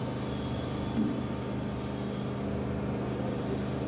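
Steady low mechanical hum of an engine or machine running, with no change in pitch.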